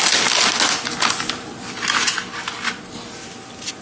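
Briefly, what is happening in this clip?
Plastic Oreo cookie wrapper being pulled open and crinkled.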